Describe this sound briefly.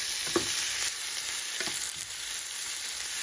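Raw prawns frying in onion-tomato masala in a metal pan, sizzling steadily.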